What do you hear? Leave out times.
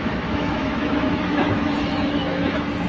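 Komatsu PC200 hydraulic excavator's diesel engine running steadily under digging load, with short metallic clanks and knocks from the working bucket and boom scattered through.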